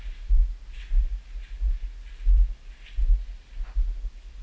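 Footsteps of someone walking, about two steps a second, heard as low thuds, each with a faint scuff.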